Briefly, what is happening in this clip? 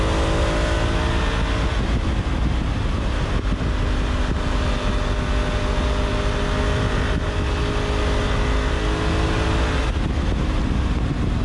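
2019 Honda Africa Twin DCT's 998 cc parallel-twin engine and exhaust on the move.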